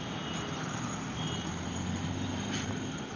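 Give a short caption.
Street traffic: motor vehicle engines running as cars and scooters pass.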